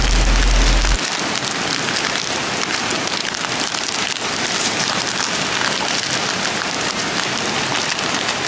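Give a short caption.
Dry instant mini ramen noodles being crushed and broken by hand inside their packet: a dense, steady crackling with fine crunching ticks.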